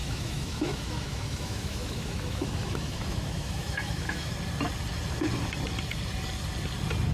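Battered squid deep-frying in hot soybean oil in a pan, a steady sizzle, with occasional sharp clinks of a metal spoon and wire strainer against the pan.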